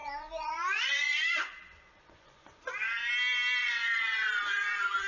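A cat meowing in two long, drawn-out calls. The first rises in pitch and breaks off about one and a half seconds in. The second starts about three seconds in and is held at a fairly steady pitch for over three seconds.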